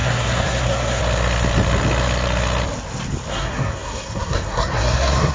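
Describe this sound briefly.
Tractor diesel engine running hard under heavy load, hauling a loaded sugarcane trolley stuck in mud, with black smoke showing how hard it is working.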